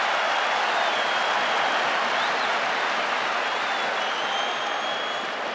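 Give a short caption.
A large stadium crowd making a steady, loud din.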